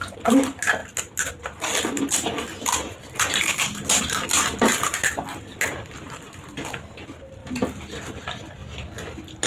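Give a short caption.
Irregular crackling clicks of crisp pani puri shells being cracked open with the fingers and eaten, with spoons clinking against stainless-steel bowls.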